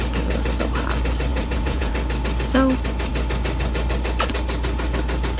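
Computerized embroidery machine stitching out a design, its needle going in a rapid, even rhythm of several strokes a second.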